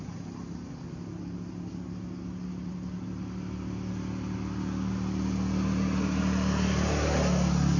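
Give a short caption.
A motor vehicle passing.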